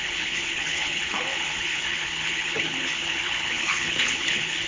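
Steady hum and hiss of running PCB assembly machinery, with a few light clicks.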